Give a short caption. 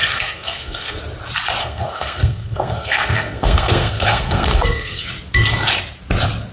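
Wire whisk beating a thick flour-and-water fritter batter in a glass bowl.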